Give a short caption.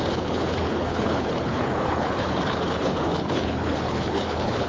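A car driving steadily: even engine and tyre-on-road noise with a constant low hum, no change in speed.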